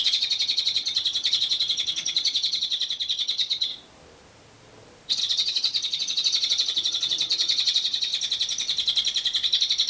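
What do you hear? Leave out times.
Lovebird's long 'ngekek' chatter.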